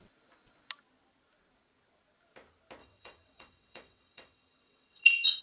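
African grey parrot making a run of about seven sharp clicks, roughly two a second, then a short, loud, high-pitched whistled call near the end.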